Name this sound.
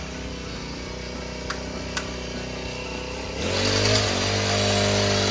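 hedge trimmer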